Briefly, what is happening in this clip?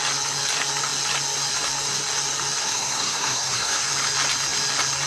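Plastic gears of a 3D-printed cutaway model manual gearbox turning: a steady, continuous clatter of meshing teeth with a low hum under it.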